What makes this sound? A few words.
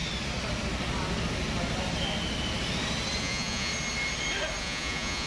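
machine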